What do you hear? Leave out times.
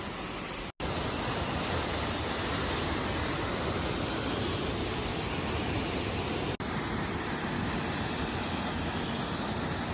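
Waterfall rushing steadily, heard in several recordings joined by abrupt cuts.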